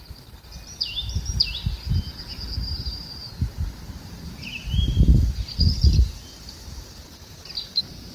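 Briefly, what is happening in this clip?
Birds singing with short, scattered chirps and twittering phrases.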